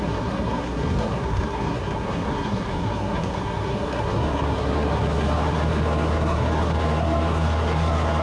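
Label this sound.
forklift engine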